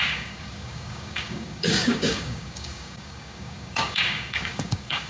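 Sharp clicks of a snooker cue striking the cue ball and of balls colliding, the loudest about four seconds in and followed by a few lighter clicks, against a quiet hall.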